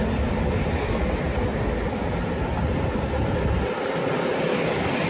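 Steady outdoor noise of passing road traffic, with wind buffeting the microphone; the deep rumble drops away about four seconds in.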